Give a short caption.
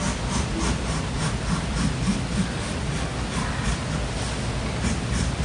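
Wooden pencil scratching on sketchbook paper in many quick, faint, repeated strokes as a spiral is drawn.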